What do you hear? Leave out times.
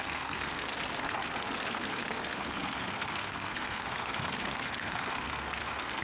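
A steady, even rushing hiss, with a few faint ticks scattered through it.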